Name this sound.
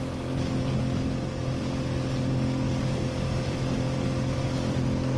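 motorboat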